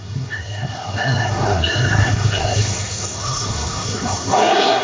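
Diesel freight locomotives passing close by, their engines rumbling louder as they come alongside, with high squealing tones from the steel wheels on the rail coming and going above the rumble.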